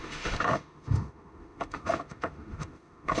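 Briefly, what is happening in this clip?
Small plastic clicks and knocks from hands working at the oil filler on top of the engine.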